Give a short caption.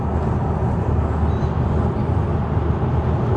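Steady low rumble of tyre and engine noise heard inside the cabin of a car driving on a highway.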